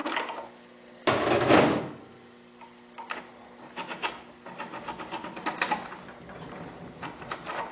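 Overdrive brake steel plates and worn friction discs of a 48RE automatic transmission being pulled by hand out of the overdrive housing: a loud metallic clatter about a second in, then scattered light clinks and scrapes of the plates.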